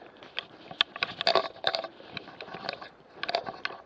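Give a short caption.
Mountain bike moving slowly over a rough, grassy singletrack: dense, irregular clicking, rattling and scraping from the bike and its bar-mounted camera, with vegetation brushing past.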